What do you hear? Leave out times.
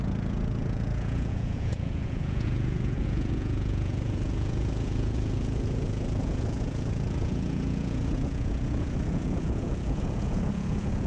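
Onboard sound of a racing go-kart's small engine running hard, its revs rising and falling through the corners, with wind buffeting the microphone.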